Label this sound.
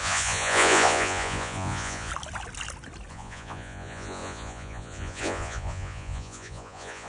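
catfish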